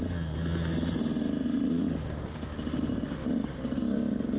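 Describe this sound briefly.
On-board sound of a KTM SX 125 two-stroke single-cylinder motocross engine.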